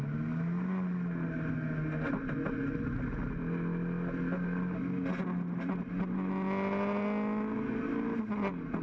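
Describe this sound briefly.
Mk1 Toyota MR2 race car's four-cylinder engine heard from inside the cabin, running hard at high revs.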